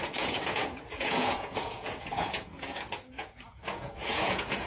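Irregular run of sharp clicks and clatter from a meal: tableware and eating noises, a quick knock or tap every fraction of a second with uneven gaps.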